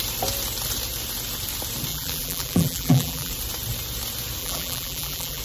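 Chopped bell peppers and onions frying in oil in a hot wok, a steady sizzle. About three seconds in there are two short low thuds in quick succession.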